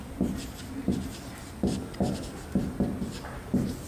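Marker pen writing on a whiteboard: a series of short, sharp strokes and taps, about two a second.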